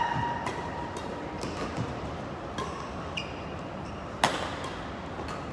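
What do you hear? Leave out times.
Badminton doubles rally: a run of sharp racket hits on the shuttlecock.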